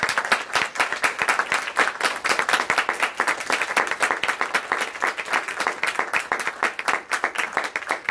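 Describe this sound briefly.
Small audience applauding, many hands clapping steadily with individual claps distinct.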